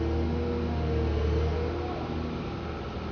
berlin: manitiusstraße - the city, the country & me: demolition of a supermarket
grab excavator demolishes the roof of a supermarket
the city, the country & me: january 23, 2012